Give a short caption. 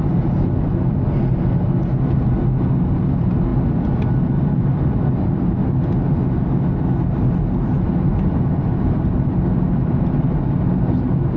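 Steady cabin drone of a Boeing 737-900ER in flight: engine and airflow noise with a low, even hum.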